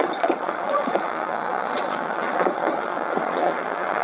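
Steady outdoor background noise on a body-worn camera, with a few light knocks and rustles from the patrol car's rear door and the person climbing into the back seat.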